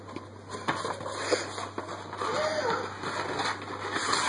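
Paper rustling and crinkling in uneven bursts as a rolled sheet of card paper is handled and unrolled.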